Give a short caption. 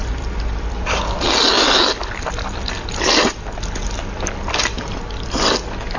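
Close-miked slurping and chewing of wide mianpi wheat-flour noodles.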